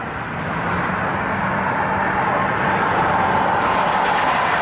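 A road vehicle at highway speed approaching and rushing past close by, its tyre and engine noise swelling steadily for about five seconds and then dropping off sharply near the end.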